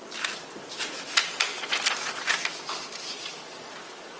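A sheet of paper handled and slid round on a tabletop: a run of short scrapes and taps for about three seconds, then only a faint steady hiss.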